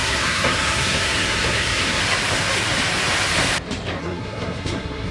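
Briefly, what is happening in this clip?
A steady, loud hiss around steam locomotives standing on shed.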